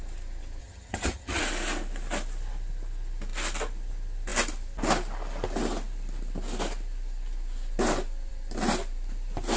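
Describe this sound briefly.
Two plastic snow shovels scraping and pushing snow across a paved driveway.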